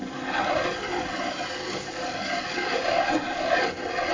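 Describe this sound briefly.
A cello bow scraping and rubbing across the cello in short, uneven strokes, giving a scratchy noise rather than clear pitched notes.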